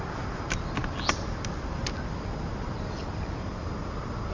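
Birds calling outdoors: a few short, high, falling chirps spaced seconds apart over a steady open-air hiss, with several sharp ticks, the loudest near the start and about a second in.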